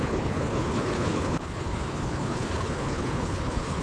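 Steady wash of surf over a rocky shore, mixed with wind noise on the microphone; the level drops slightly about one and a half seconds in.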